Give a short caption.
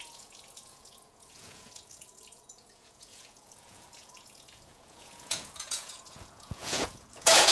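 Kitchen tap running into the sink during washing-up, with dripping water and light clinks of dishes.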